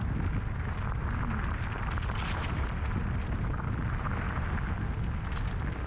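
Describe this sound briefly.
Steady wind buffeting on a GoPro's microphone, mixed with the rolling noise of mountain-bike tyres during a ride: a loud, continuous low rumble with a rougher hiss over it.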